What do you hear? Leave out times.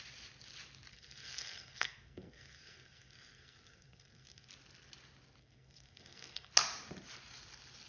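Hands folding and kneading white slime loaded with foam beads and sequins: irregular crackling and crunching of the beads in the sticky slime, with scattered sharp clicks and pops.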